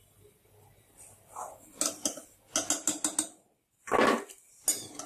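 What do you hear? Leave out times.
A perforated metal skimmer clinking and scraping against a metal kadhai while pieces frying in oil are lifted and turned.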